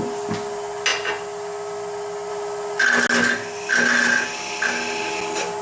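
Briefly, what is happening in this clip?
Wood lathe running with a steady machine hum while a hand-held turning tool cuts the spinning scrap wood, turning it down to a small tenon.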